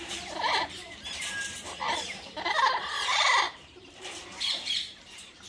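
Caged aviary birds calling, a run of separate squawks and calls of half a second to a second each, the loudest a little past the middle.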